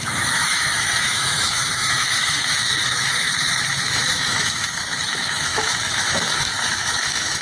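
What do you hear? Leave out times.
Masala-coated whole fish sizzling in oil on a hot iron tawa, with fine crackles throughout.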